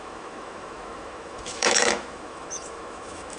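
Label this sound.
lighter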